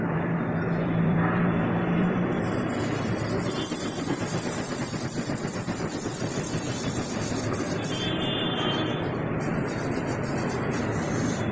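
Pencil scratching on notebook paper in quick back-and-forth strokes, about four a second, starting about two and a half seconds in and stopping about five seconds later; fainter scratching follows.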